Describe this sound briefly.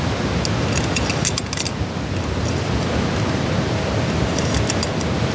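Light clicking and rattling from a toy train semaphore signal being handled and turned, in two short clusters, over a steady hiss.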